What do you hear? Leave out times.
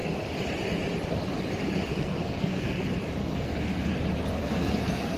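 A freight train of telescopic-hood wagons behind an ET22 electric locomotive rolls past at close range in a loud, steady rumble of wheels on rail.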